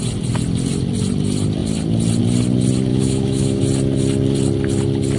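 A motor engine running steadily, its hum growing louder from about two seconds in with a slight rise in pitch as it draws nearer.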